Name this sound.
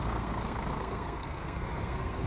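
bus engine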